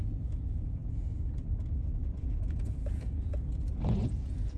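Steady low rumble of engine and road noise heard from inside a car driving slowly, with a short pitched sound about four seconds in.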